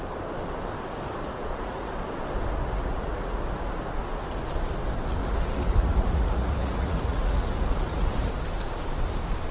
Late evening recording at Birchen Copse on the edge of Woodcote. The recording is underpinned by the movement of the woodland canopy in the wind, the quiet rumbling drone of traffic on the A4074, trains on the Reading to Oxford mainline and planes high overhead. Piercing this are the rustles of small animals nearby, the creaking of trees in the breeze and an owl further into the woodland. Recorded using a spaced pair of Sennheiser 8020s at head height on an SD788T.
Reading, UK, 9 April 2017